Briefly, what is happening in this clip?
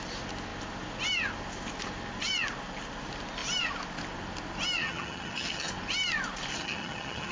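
A young kitten trapped in a storm drain meowing over and over.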